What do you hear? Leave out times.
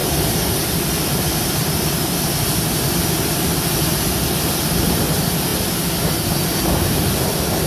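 Rolls-Royce turbofan jet engine running steadily during a ground run after a borescope inspection: a loud, even rushing noise with a low hum underneath, unchanging throughout.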